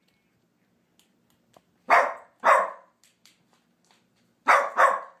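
Small dog barking: four barks in two pairs, the second pair a couple of seconds after the first.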